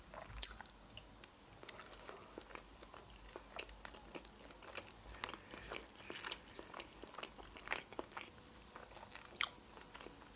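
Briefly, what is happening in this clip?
Close-miked chewing and soft wet mouth sounds of someone eating boiled pelmeni dumplings off a fork, with many small clicks.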